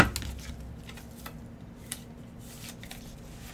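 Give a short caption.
Packaging crinkling and being torn.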